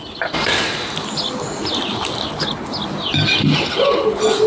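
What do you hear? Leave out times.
A knife and a wooden spatula clicking and scraping against a large iron pan as a pan-cooked egg dish is cut and a slice is lifted out.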